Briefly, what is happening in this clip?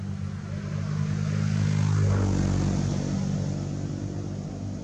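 A motor vehicle driving past.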